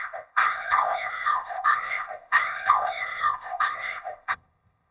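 Horse whinnying: the same high, wavering whinny heard over and over, each about two seconds long. One is already ending as the sound begins, two more follow, and it stops about four and a half seconds in.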